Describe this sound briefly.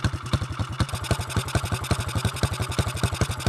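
Honda Super Cub with a bored-up 122cc single-cylinder four-stroke engine and trumpet-tip muffler, running on its stand.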